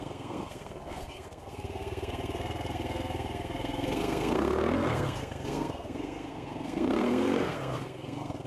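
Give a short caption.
Honda RTL trials motorcycle's four-stroke single-cylinder engine running at low revs under load over rocks.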